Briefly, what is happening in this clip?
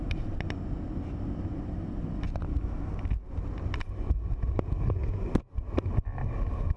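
Jump plane's engine and propeller drone heard from inside the cabin, with knocks and rustles of jumpers' gear and helmets as they shuffle toward the door.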